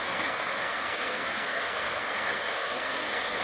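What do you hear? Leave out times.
Waterfall.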